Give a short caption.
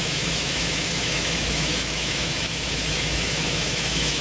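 Chicken thighs sizzling on a hot Blackstone 22-inch propane griddle as they are turned, a steady hiss over a low rumble.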